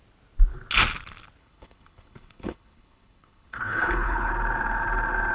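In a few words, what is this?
drone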